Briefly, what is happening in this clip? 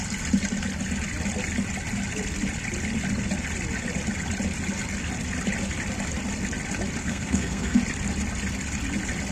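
Shallow water flowing in a thin sheet over cobblestone paving and fallen leaves, making a steady, even running-water sound.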